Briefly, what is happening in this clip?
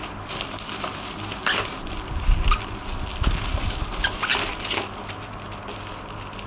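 Bubble wrap and plastic packaging being pulled and handled, crinkling and rustling irregularly with scattered sharp crackles.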